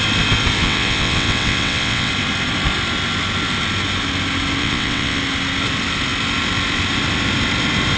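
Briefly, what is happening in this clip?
Vehicle on the road, with its engine running under a steady rumble of road noise.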